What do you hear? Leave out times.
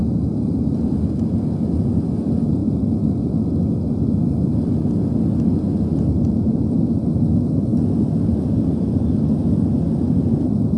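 Steady, low drone of an Airbus A380-800's engines and airflow heard inside the passenger cabin during the climb after takeoff.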